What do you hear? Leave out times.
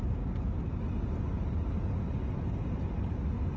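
Steady, low-heavy cabin noise of an Airbus A321-200 airliner in cruise: engine and airflow noise heard from inside the passenger cabin.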